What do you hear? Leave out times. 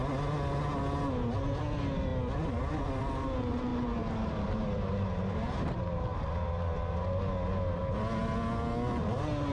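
Motocross dirt bike engine heard on board, revving up and down continuously as it accelerates out of turns, shifts and backs off, lap after lap of rising and falling pitch.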